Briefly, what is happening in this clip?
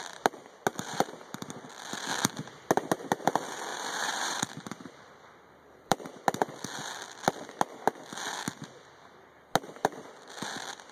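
Aerial firework shells launching and bursting in quick succession: many sharp bangs, some coming in quick clusters, with stretches of hissing crackle between them.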